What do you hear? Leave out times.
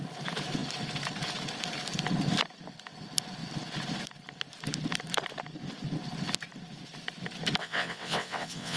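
Trek Full Stache 8 mountain bike riding over a dirt trail: tyres rolling and crunching over dirt and leaf litter, with many rattles and clicks from the bike over bumps. The noise dips briefly a few times.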